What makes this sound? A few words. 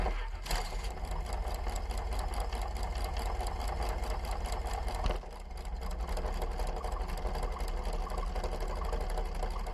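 car engine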